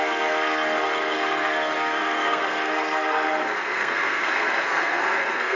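Barbershop quartet's voices holding a steady final chord, which cuts off about three and a half seconds in, with audience applause under it that carries on afterwards. Heard through a TV's speaker.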